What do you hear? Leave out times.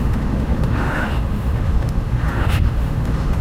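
Manual wheelchair rolling along a concrete sidewalk: a steady low rumble.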